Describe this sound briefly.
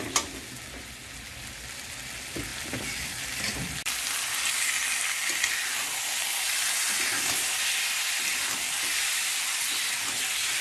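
Chicken pieces frying in oil and tomato-onion masala in a wok, stirred with a metal spatula. A few spatula knocks come first.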